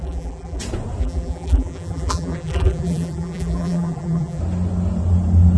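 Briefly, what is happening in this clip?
A refrigerator door handled and pulled open.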